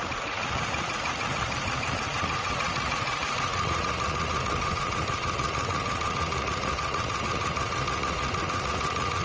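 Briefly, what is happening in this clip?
1999 Ford F450 dump truck's engine idling steadily under the open hood, with a steady high whine over the idle.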